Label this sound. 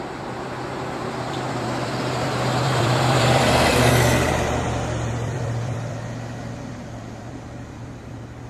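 vehicle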